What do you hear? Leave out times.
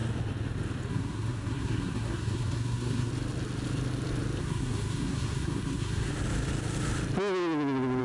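Motorcycle riding on a wet road: the engine's steady drone under a constant rush of wind and tyre noise.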